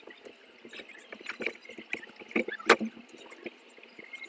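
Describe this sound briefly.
Scattered clicks, taps and knocks of hands working a table fan's motor wiring and handling the fan and a pair of pliers.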